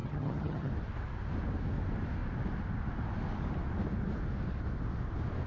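Steady road rumble and wind rush from a car driving along, with wind buffeting the microphone.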